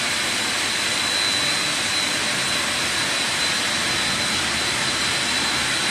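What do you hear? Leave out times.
Machinery of a twin-screw snack-food extrusion line running: a steady, loud mechanical rush with a thin high whine held throughout.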